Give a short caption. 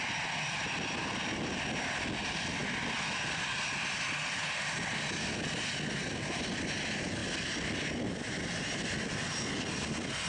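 Airbus A320's jet engines running at taxi power as the airliner rolls past close by: a steady jet rush with a thin, even high tone, swelling and easing slowly as it turns.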